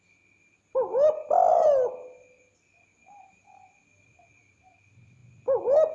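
Spotted dove cooing in two phrases about five seconds apart, each a short coo followed by a longer one that slides down in pitch. A faint steady high whine runs underneath.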